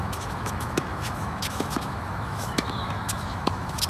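Tennis balls being struck by rackets and bouncing on a hard court during a rally. There is a sharp pop right at the start and further knocks about once a second, over a steady low background rumble.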